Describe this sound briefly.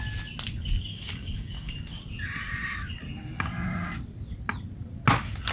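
A blade chopping into a dry coconut's husk to strip it.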